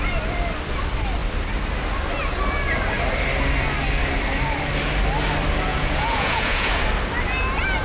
Ares: sound ambience from the balcony in a coast village in the Northwest of Spain
A Coruña, Spain